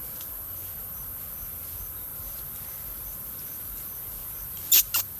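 Steady high-pitched insect drone with a faint chirp repeating about three times a second, and two sharp clicks close together near the end.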